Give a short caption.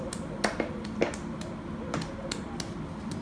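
Oil popping and spitting in a frying pan under stuffed bitter melon rings.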